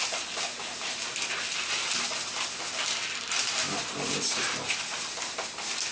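A soft, partly inflated latex twisting balloon squeaking and rubbing under the fingers as it is twisted into a row of small bubbles, with a few longer pitched squeaks about four seconds in.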